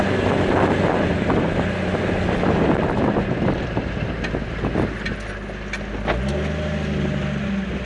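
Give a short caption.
A four-wheel-drive vehicle's engine running steadily under load on a dirt road, heard from inside the cab.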